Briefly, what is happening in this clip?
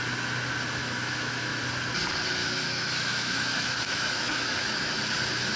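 Fast rescue boat under way at speed: its engine runs with a steady drone and a high whine, over rushing wind and water. A few sharp knocks stand out.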